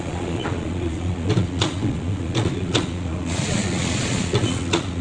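Sharp clicks and knocks of hand work on a wheel at a wheel balancer, coming in three pairs, with a short hiss about three and a half seconds in and a steady low machine hum underneath.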